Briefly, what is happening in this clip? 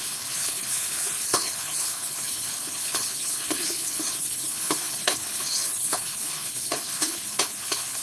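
Chopped garlic sizzling in hot oil in a metal wok, being fried until fragrant. A metal ladle stirs it, clicking and scraping against the pan many times over the steady sizzle.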